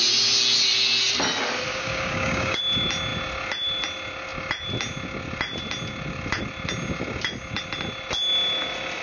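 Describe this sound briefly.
Hand hammer striking red-hot steel from an old file on an anvil in a steady rhythm, each blow leaving a bright metallic ring. A loud rushing noise comes just before the hammering starts.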